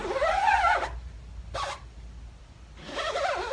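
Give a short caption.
Squeegee dragged across an inked screen-printing screen.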